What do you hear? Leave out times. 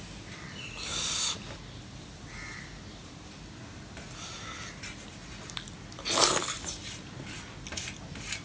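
A man eating with his hands: wet slurping and sucking on pieces of mango from a mango chutney, and fingers scooping mung dal from a steel plate. Short slurps and smacks come on and off over a steady low hum.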